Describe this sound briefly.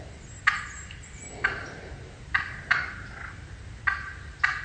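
Wild turkey hen calling angrily.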